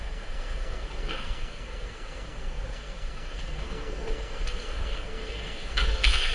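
Skateboard wheels rolling on a concrete parking-garage floor, a steady rumble, with a few sharp clacks, most of them near the end.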